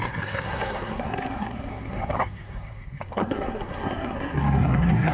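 Skateboard wheels rolling over rough asphalt, broken by a sharp click about three seconds in. Near the end a low hum sets in that falls slowly in pitch.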